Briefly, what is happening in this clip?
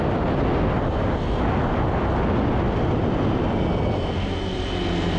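50cc moped riding along.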